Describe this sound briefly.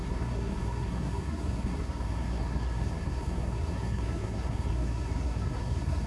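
Helicopter cabin noise in flight: a loud, steady low rumble with several steady whining tones over it.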